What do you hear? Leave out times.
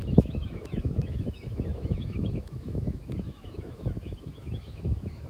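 Wind buffeting the microphone.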